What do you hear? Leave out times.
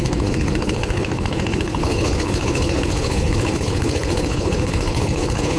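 Long-tail boat's engine running steadily under way, a loud, even hum with a fast, dense beat, as the boat travels across the lake.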